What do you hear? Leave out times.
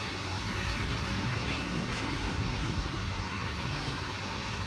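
Scragg mill sawing a raw aspen log.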